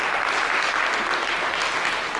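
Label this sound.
applause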